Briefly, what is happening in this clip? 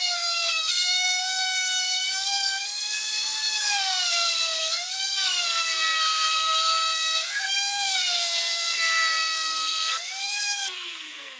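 Electric hand planer running on a wooden beam.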